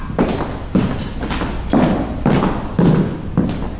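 Footsteps of a person walking across a wooden stage floor, faint and even, about two steps a second.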